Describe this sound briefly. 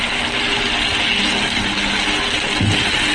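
Canned mackerel frying with onion and garlic in oil in a nonstick pan: a steady sizzle, with a plastic spatula scraping and knocking against the pan now and then as the fish is mashed and broken up.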